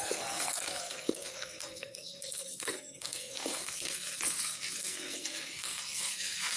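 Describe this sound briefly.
Close-up handling noise of a water apple tree's leaves and twigs: leaves rustling and crinkling with many small sharp clicks as flower buds are picked off to thin the clusters.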